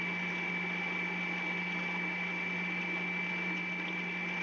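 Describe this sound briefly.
Electric stand mixer running at a steady speed with a constant high motor whine, its beater mixing eggs, yogurt, water and yeast into a thin batter in a stainless steel bowl.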